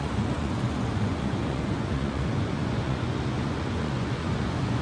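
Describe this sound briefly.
Steady low rumble of street traffic noise.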